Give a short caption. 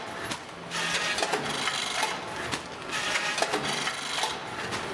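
Vertical form-fill-seal powder packing machine with an auger filler running.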